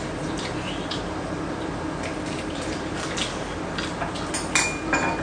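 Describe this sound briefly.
Chopsticks and spoons clicking and clinking against bowls and a metal pot during a meal.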